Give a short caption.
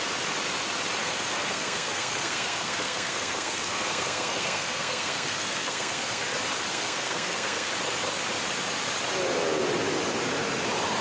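Race-tuned underbone motorcycle with an open exhaust running very loud on a stand, heard as a steady rushing noise with no clear engine beat.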